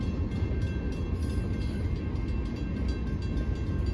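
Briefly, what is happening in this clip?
Freight cars (covered hoppers and boxcars) rolling through a road grade crossing: a steady rumble and clatter of wheels on rail. The crossing's mechanical warning bell rings over it.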